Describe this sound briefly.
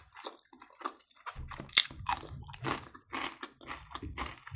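Close-miked chewing of smoked chicken: a run of wet mouth clicks and smacks.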